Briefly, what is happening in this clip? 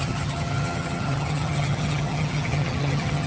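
1965 Pontiac GTO's 389 V8 with Tri-Power carburettors idling steadily.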